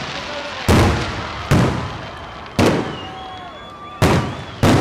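Aerial firework shells bursting overhead: six sharp booms about a second apart, each fading off in a trailing echo.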